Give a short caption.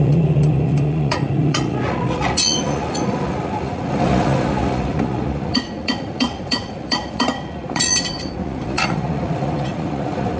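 Hammer blows on a steel drift set through a motorcycle wheel hub, driving a wheel bearing: sharp metal-on-metal strikes that come in several quick runs with pauses between them.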